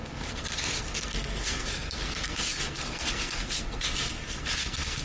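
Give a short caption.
Paper leaves and paper flowers rustling and crackling against a twig wreath as hands push a leaf in among them.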